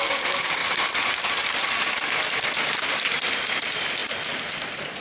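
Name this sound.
audience applause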